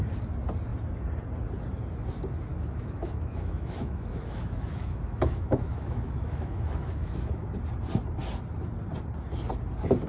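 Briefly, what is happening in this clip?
Hands and bare feet knocking on a plastic slide as a toddler clambers up it: a few short, sharp knocks spread through, over a steady low rumble.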